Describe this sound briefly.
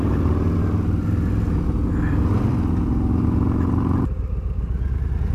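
An emergency vehicle's siren wailing in long rising and falling sweeps, with a quick yelping stretch early on, over the steady low run of a Harley-Davidson V-twin and wind at riding speed.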